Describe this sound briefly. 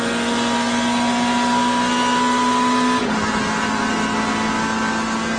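Alfa Romeo 147 GTA race car's 3.2-litre V6 heard from inside the cabin under hard acceleration.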